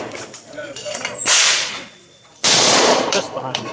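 Two loud gunshots about a second apart, the second sharper, each dying away over about half a second.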